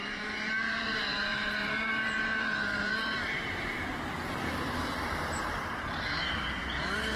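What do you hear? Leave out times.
Road traffic.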